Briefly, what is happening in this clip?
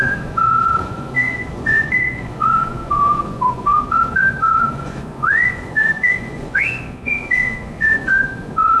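Someone whistling a slow tune in single clear notes.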